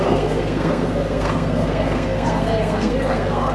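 A horse's hoofbeats in the three-beat rhythm of a lope on soft dirt arena footing, with a steady low hum underneath.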